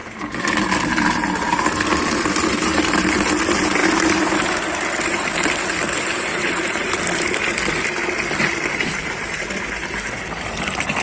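Spent washing-soda water from a frame-boiling tank pouring out of a drain tap and pipe into a plastic bucket, a steady splashing stream. The tank is being drained down once the soda water is used up. The stream stops shortly before the end.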